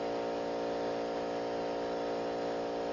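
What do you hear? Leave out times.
Central Pneumatic 2.5 HP, 21-gallon, 125 PSI tank air compressor running steadily just after switch-on, pumping up its tank.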